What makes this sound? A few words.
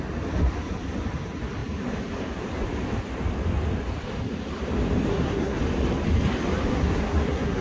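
ocean waves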